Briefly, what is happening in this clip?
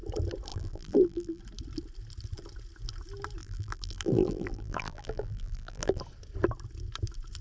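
Water heard by a camera held underwater: muffled sloshing and gurgling bubbles over a low rumble, with a few stronger gurgles and many scattered sharp clicks.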